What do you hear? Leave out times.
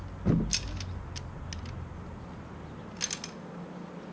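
Sections of a folding canoe's aluminium frame pole being pulled apart and folded together, with a string of light metallic clicks and clinks.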